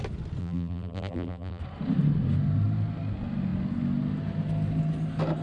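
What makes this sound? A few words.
boat motor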